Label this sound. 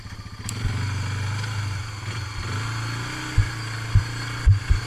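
ATV engine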